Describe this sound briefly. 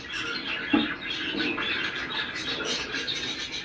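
Birds chirping and squawking without a break, many short overlapping calls.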